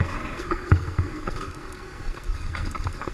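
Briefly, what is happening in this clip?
Dirt bike engine running steadily at low trail speed, with frequent knocks and rattles from the bike riding over roots and rough ground.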